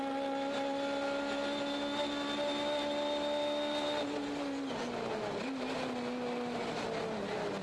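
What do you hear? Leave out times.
Race car engine heard from inside the cabin, accelerating hard up through the gears.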